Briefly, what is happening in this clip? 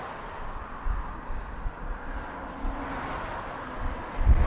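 Steady road traffic noise, swelling and fading as vehicles pass, with a train crossing a rail bridge mixed in. Wind rumbles on the microphone in gusts.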